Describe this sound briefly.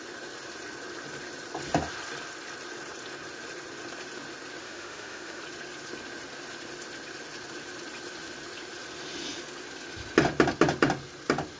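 Tomato-and-yogurt curry sauce simmering in a frying pan on a gas hob, a steady bubbling hiss.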